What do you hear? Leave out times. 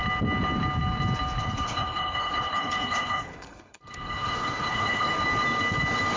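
Dutch level-crossing warning bell ringing steadily.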